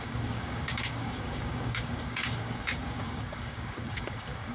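Plastic welding helmet shell and headgear clicking and knocking as the helmet is pulled on over the head: about five sharp clicks between one and three seconds in, some in quick pairs. A steady low hum and a steady high thin whine run underneath.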